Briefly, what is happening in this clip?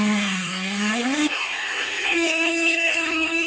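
Corded high-speed rotary tool cutting through a fiberglass fender.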